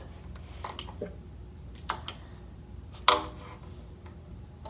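A few scattered light taps and clicks of toy animal figurines being set down and moved on a hard stone ledge, the loudest about three seconds in with a short ring.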